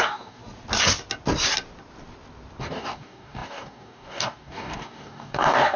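Handling noise on a tabletop: a few short scrapes and knocks as a ruler and a spoked bicycle rim are moved, with a pencil scratching on paper in the quieter middle stretch.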